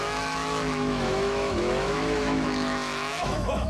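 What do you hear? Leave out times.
Formula Offroad buggy engine revving hard at high rpm as the buggy climbs a steep dirt hill, its pitch rising and falling with the throttle and dipping briefly a couple of times.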